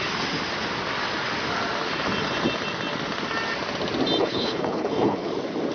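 Loaded goods train's covered wagons rolling past, a steady rumble of steel wheels on the rails that drops off just as the last wagon and brake van go by.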